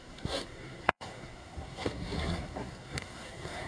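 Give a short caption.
A plastic vehicle center console being shifted and pushed into place by hand: scattered knocks, scrapes and rubbing as it slides against the floor and wiring.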